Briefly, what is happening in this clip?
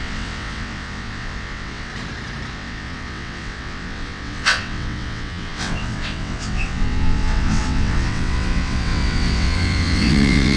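A side-loading garbage truck's diesel engine runs steadily at the curb.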